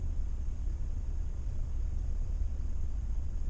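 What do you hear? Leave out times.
Steady low rumble of the UAZ Patriot's engine idling, heard inside the cabin.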